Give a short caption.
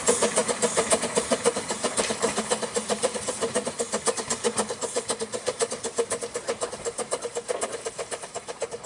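Ffestiniog Railway double Fairlie steam locomotive moving off, a fast, even beat of exhaust chuffs that fades steadily as it draws away.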